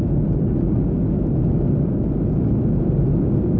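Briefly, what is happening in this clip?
Steady low rumble of engines and rushing air inside a Boeing 737 airliner's cabin in flight, even and unchanging.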